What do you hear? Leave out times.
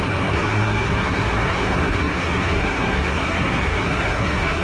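Road and wind noise of a car driving at speed, heard from inside: a loud, dense rumble.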